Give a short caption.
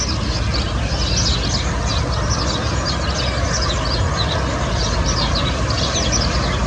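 Birds chirping and singing continuously over the steady low drone of an orchard sprayer running as it sprays the trees.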